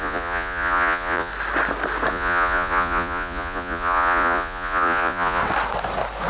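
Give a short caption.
Silicone spatula stirring a thick, floury dough mixture in a glass bowl as flour is poured in, with irregular small taps and scrapes against the glass.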